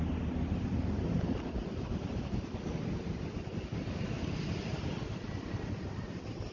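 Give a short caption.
Steady road traffic rumbling past.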